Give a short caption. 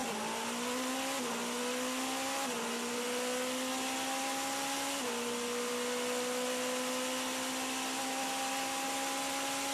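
Toyota TS 040 Hybrid LMP1 race car's V8 engine heard onboard.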